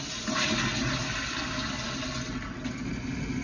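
Pressure-assisted toilet flushing: the Flushmate 503 pressure vessel in a Gerber Ultraflush tank releases its compressed water into the bowl in a forceful rushing whoosh. The rush eases a little about two and a half seconds in.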